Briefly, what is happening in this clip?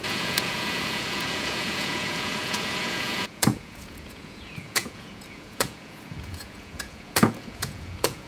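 Cleaver chopping into a young green coconut on a wooden chopping board to open it for its juice.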